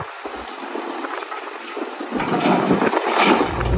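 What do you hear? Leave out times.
Diesel engine of heavy machinery running: a hiss with scattered clatter.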